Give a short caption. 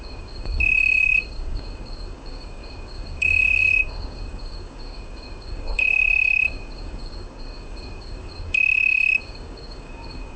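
Crickets singing.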